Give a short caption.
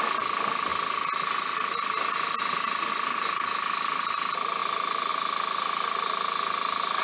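Airbrush hissing steadily as it sprays water-based black paint, with a steady whine underneath.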